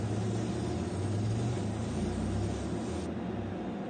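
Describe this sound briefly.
Steady hiss of spraying air with a low hum underneath, running without a break.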